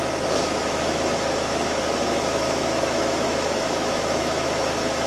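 The 2006 Suzuki Forenza's four-cylinder engine idling steadily at about 800 rpm, heard as an even whirring hum. It is running smoothly after its cylinder head was replaced.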